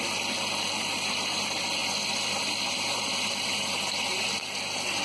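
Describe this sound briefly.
Steady bubbling and splashing of aquarium water from air-driven sponge filters and air lines, a continuous watery hiss.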